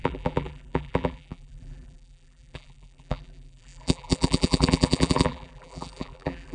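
Paintball markers firing. Scattered single shots come first, then a rapid string of about a dozen shots a second for a second and a half, then a few more scattered shots near the end.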